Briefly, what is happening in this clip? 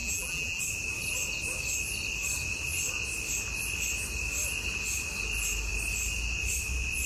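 Crickets chirping in chorus: one steady, unbroken high trill with a faster, evenly pulsing chirp layered above it.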